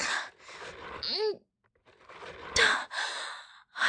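A woman's strained breathing and a short grunt of effort as she pushes heavy bed frames, then a sudden, loud, forceful exhale about three quarters of the way in.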